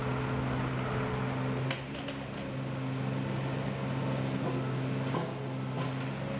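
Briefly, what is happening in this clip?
Bobcat E16 mini excavator's diesel engine running steadily under hydraulic load as the boom and bucket work, with a few sharp knocks along the way.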